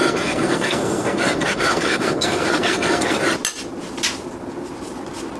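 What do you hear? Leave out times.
Two hammers striking hot leaf-spring steel on an anvil in turn.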